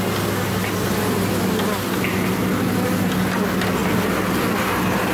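A swarm of honeybees flying in and out of a hive entrance, their wings making a steady low buzz, with a few faint short high chirps over it.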